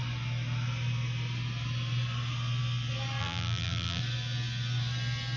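A steady low electrical hum with a faint hiss over it.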